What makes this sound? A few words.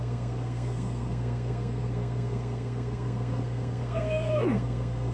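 cat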